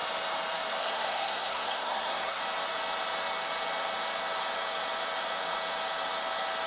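Ingco 550 W electric paint spray gun running steadily while spraying paint: a constant motor whine over a rush of air, with no change in pitch or level.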